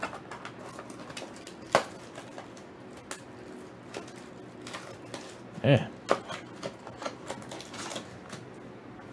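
Tough plastic shrink wrap and a foil wrapper being torn off a trading-card box by hand: scattered sharp crinkles and crackles, with a louder rustle about five and a half seconds in.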